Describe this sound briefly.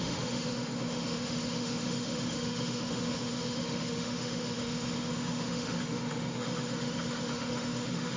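Metal lathe running steadily, its motor and spinning chuck giving a constant hum while a cutoff tool parts thin spacer washers from bar stock.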